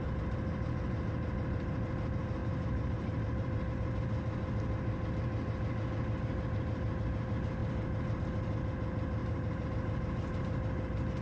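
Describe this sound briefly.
Diesel locomotive engine running steadily, heard from inside the cab as the train moves slowly: a constant low drone with a steady whine above it.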